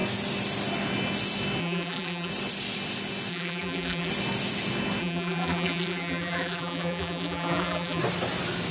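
Spindle of a 2006 Haas VF-2SS super-speed vertical machining center running at 12,000 rpm with a steady whine. About five and a half seconds in it winds down, its pitch falling over about a second, leaving a steady machine hum.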